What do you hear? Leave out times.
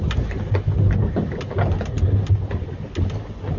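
A boat's engine running with a steady low hum under wind and sea noise on the microphone, with light clicks and knocks scattered throughout.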